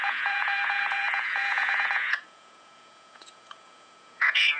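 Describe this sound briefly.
Police radio scanner feed playing through an iPod touch's small speaker.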